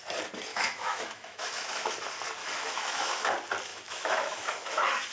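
Bubble wrap and cardboard box flaps rustling and crinkling as bubble-wrapped parts are handled and lifted out of a small cardboard box, a dense run of irregular crackles with louder bursts near the middle and near the end.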